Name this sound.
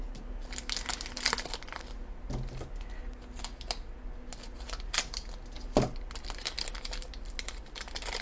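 foil wrapper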